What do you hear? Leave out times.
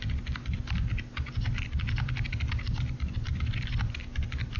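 Continuous typing on a mechanical keyboard with stock Akko Penguin silent tactile switches: faint, muffled key presses.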